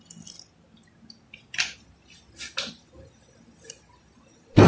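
Two brief soft rustles, then one loud, sudden thump near the end, as food and utensils are handled over a pot.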